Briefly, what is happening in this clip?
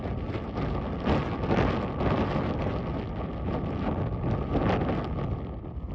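Wind buffeting the microphone in gusts.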